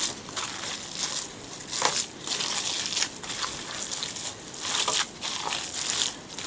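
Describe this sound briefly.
Hands kneading and squeezing a wet ground-cod and breadcrumb mixture in a stainless steel bowl.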